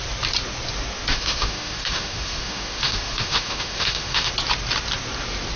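Computer keyboard typing: irregular keystrokes clicking over a low steady hum, stopping about four and a half seconds in.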